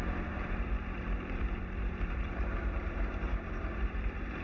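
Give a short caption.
Polaris RZR side-by-side's engine running under steady throttle on a gravel track, its pitch holding fairly level with small rises and dips, over a heavy low rumble.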